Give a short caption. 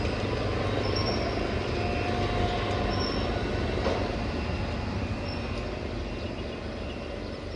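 A train moving along the track: a steady low hum under rolling noise.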